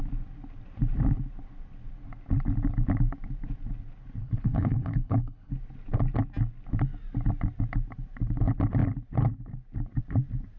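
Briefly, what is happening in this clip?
Motorcycle rolling slowly over rough dirt and gravel, with frequent irregular knocks and jolts from the bumps over a low engine rumble.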